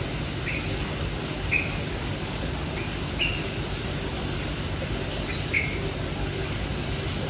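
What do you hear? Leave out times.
Birds calling.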